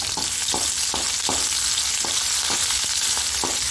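Chopped onion sizzling in hot oil with cumin seeds in a kadhai, a steady hiss, while a metal spatula stirs it and knocks against the pan several times.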